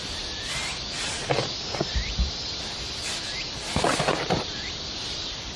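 A shovel scraping and knocking in a plastic tub as dry cement and sand are turned over for mortar: a couple of sharp scrapes about one and a half and two seconds in, and a quick cluster of louder ones around four seconds.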